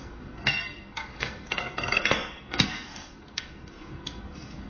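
Steel spoon knocking and clinking against a stainless steel bowl as food is dished out: a quick run of sharp metallic knocks that ring briefly, bunched in the first three seconds, then a few lighter ticks.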